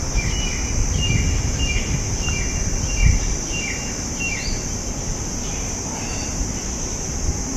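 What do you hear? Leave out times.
Steady high-pitched insect drone.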